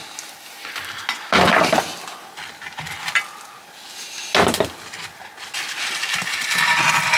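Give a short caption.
Clanks and knocks of cast-iron hob rings and a pot being handled on an old brick stove top, with broken brick rattling.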